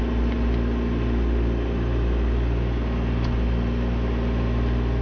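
Kubota mini excavator's diesel engine running steadily while the boom and bucket are worked. There is one light tick about three and a half seconds in.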